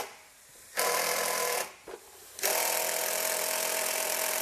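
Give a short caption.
Cordless drill driving a self-tapping screw into a thick metal trailer frame rail. Two short runs.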